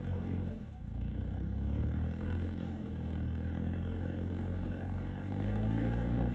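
Pickup truck's engine working under load as it climbs a muddy trail. The revs dip about half a second in, then climb steadily and ease slightly near the end.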